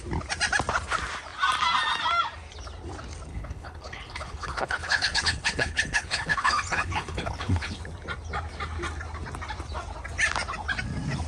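Farmyard fowl clucking and calling on and off, with a longer call about one and a half seconds in.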